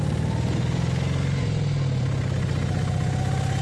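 Auto-rickshaw's single-cylinder engine running steadily as it drives along the road, heard from inside the cabin, its pitch shifting slightly about one and a half seconds in.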